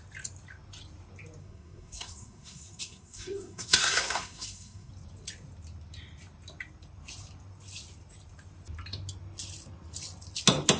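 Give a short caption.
Metal spoon clinking and scraping against a metal bowl as washed rice is scooped out and dropped into a pot of boiling spiced water, with wet splashes as each spoonful lands.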